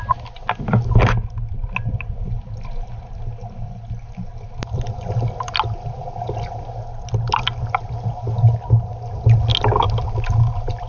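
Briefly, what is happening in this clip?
Muffled underwater sound from an action camera held just below the surface.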